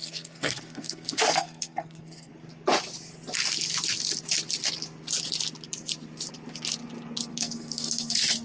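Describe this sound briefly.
Foil wrappers of baseball card packs crinkling and rustling in repeated short bursts as the packs are pulled from the box and handled.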